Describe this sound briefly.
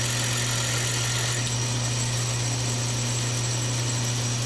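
Atlas 618 bench lathe running steadily, its motor and drive giving a constant hum, while a lathe tool turns down a small brass rod.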